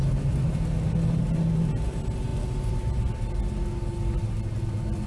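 Cabin noise of a Boeing 757 rolling on the ground after landing: a steady rumble of engines and wheels. About one and a half seconds in, a low hum stops and the noise eases slightly, and thinner, higher steady tones take over.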